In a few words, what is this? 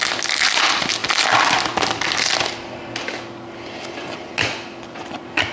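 card pack wrapper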